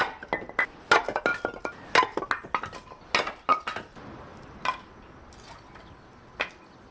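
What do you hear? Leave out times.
A series of sharp knocks and clatters: one early knock.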